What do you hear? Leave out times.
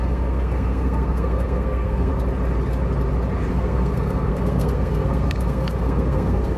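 1977 Ford Bronco driving at a steady cruise, heard from inside the cab: a steady low engine drone mixed with road noise.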